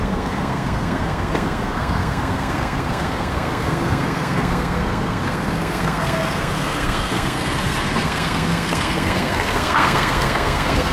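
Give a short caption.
Small fountain splashing over a boulder into its stone basin.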